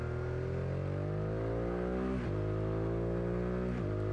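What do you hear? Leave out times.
Suzuki SV650S V-twin engine heard on the move, revs climbing and falling back several times as it accelerates, changes gear and eases off for bends, with wind rush.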